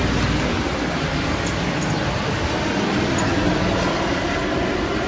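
Steady rushing outdoor background noise with no clear single source; a low rumble underneath fades out about half a second in.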